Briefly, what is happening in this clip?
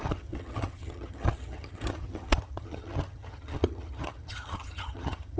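Close-miked crunching and chewing of a hard, crunchy purple crystal-shaped treat: many irregular sharp crackles as it is bitten and chewed, over a steady low hum.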